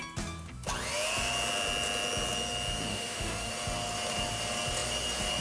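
Electric hand mixer switched on about half a second in and running at a steady speed with a constant whine, its beaters whisking soft cake batter in a glass bowl.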